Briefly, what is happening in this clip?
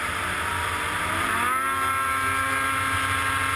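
Snowmobile engine running hard at high revs, with a steady rush of noise.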